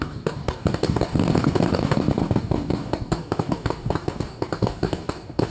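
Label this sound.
paintball marker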